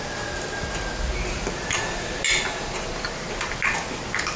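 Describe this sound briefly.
A metal spoon clinking against a small plate while food is scooped and eaten: a few sharp, short clinks.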